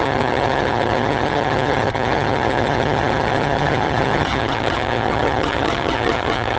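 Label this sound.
machine gun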